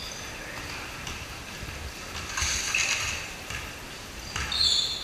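Basketball players' sneakers squeaking on a hardwood gym floor in short high squeals, three times, over running footfalls and the low rumble of a large hall.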